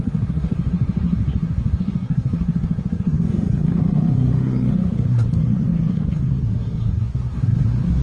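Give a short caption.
Bass-only sound from a speaker driven by a 100 W power amplifier board through a low-pass filter (subwoofer preamp), being tried out for the first time.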